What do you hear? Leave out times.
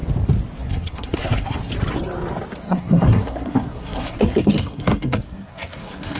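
Knocks and thumps of a bass boat's hinged deck compartment lid being shut and handled.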